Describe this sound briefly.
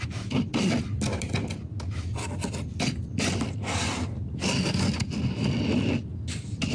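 Small plastic building bricks and toy wheels handled and pressed together: a busy run of clicks, taps and rustles. After a break the clicks thin out.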